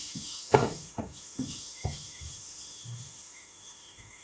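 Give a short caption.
A spatula scraping and knocking against a stainless steel pot as vegetables are stirred and tossed in a sauté.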